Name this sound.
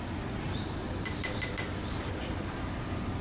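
whisk and bowl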